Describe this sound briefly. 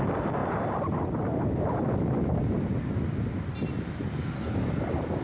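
Wind buffeting the microphone of a phone filming from a moving vehicle, over the vehicle's running and road noise.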